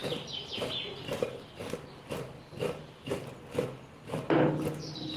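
Raw cauliflower florets tossed in a glass mixing bowl, thudding and rattling against the glass about twice a second as the bowl is shaken, with one louder knock about four seconds in.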